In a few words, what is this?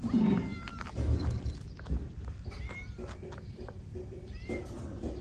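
cat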